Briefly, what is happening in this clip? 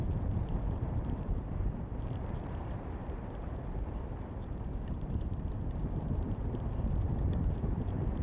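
Wind buffeting the microphone of a camera hanging under a high-altitude balloon as air streams past the flight line.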